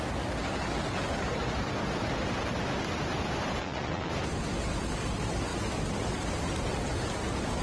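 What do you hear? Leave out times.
Rain falling in rainforest, a steady rushing hiss.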